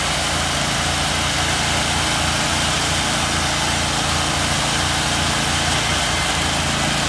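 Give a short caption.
An engine running steadily at a constant idle, a low even hum with no change in speed.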